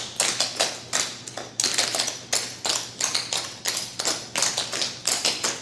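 Clogging taps of a small group of dancers striking a hard floor, quick sharp clicks in uneven rhythmic clusters as they dance the steps, with a steady low hum underneath.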